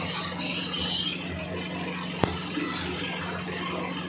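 A steady low hum under faint background noise, with one sharp click about two and a half seconds in.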